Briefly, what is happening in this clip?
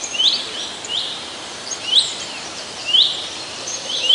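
Small birds chirping.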